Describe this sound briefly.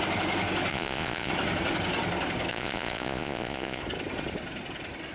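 Train on the move, heard from an open carriage window behind Class 26 diesel locomotive D5343.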